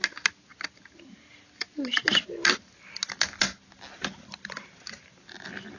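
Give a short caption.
Snap Circuits parts being handled and pressed onto the clear plastic base grid: a scattered run of sharp clicks and light plastic rattles.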